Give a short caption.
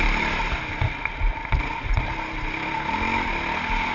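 Honda CRF450X single-cylinder four-stroke dirt bike engine running under way, its pitch rising and falling with the throttle, with wind on the microphone and frequent low thumps.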